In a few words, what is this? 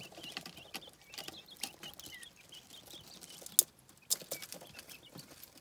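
quail chicks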